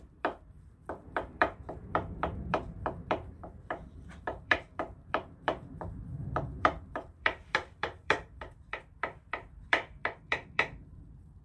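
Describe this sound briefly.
Kitchen knife chopping hard-boiled eggs on a wooden cutting board.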